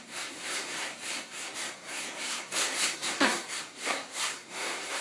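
Chalk scribbling back and forth on a chalkboard easel, about three strokes a second, with one heavier stroke a little past halfway.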